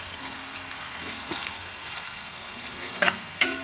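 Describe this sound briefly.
Oil sizzling steadily as chopped garlic, green chillies and curry leaves fry in an iron kadai. A spoon stirs them.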